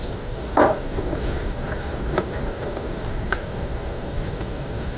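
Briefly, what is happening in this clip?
Hands handling paper and craft tools on a cutting mat: scattered light clicks and taps.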